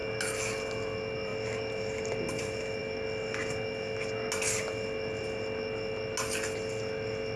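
A steel spoon clinks against a steel bowl a few times, sharp short knocks about half a second, four and a half and six seconds in, as mashed potato and spices are stirred. A steady hum runs underneath.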